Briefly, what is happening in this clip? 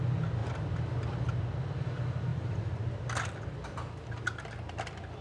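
Steady low hum.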